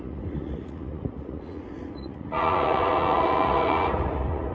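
Air horn of an approaching train, out of sight, sounding one long chord blast of about a second and a half that starts about halfway in and cuts off, over faint low background rumble.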